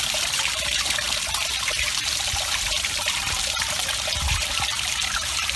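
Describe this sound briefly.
Water from a small garden waterfall splashing and trickling steadily over two stone ledges into a shallow pond. A few short low thumps break through.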